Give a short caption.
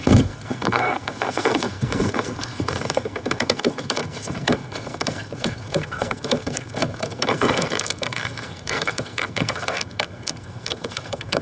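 Hard plastic centre console trim of a 2012 Kia Optima being pried and pulled loose by hand: irregular clicks, knocks and rattles of plastic clips, panels and connectors.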